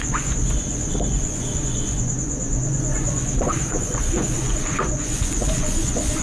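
A cloth duster rubbing across a whiteboard in a handful of short, irregular wiping strokes. A steady high-pitched whine runs underneath.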